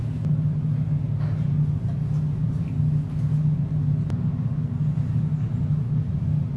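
Steady low hum of ventilation, such as the extractor hood over a teppanyaki grill, with a couple of faint light clicks.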